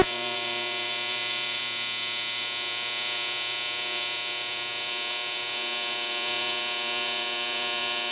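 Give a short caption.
AC TIG welding arc on aluminum from a YesWelder TIG 200P inverter welder: a steady, even buzz pitched at the machine's 120 Hz AC frequency.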